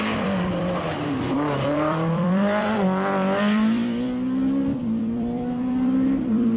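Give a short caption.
BMW E30 M3 rally car engine at full throttle, holding high revs and climbing through the gears with short breaks at the shifts.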